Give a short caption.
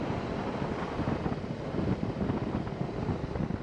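BMW GS Adventure motorcycle engine running steadily while riding along, with wind noise on the microphone.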